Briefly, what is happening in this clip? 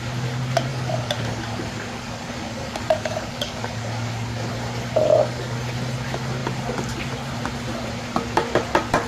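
Kitchen utensils and cookware clinking and knocking.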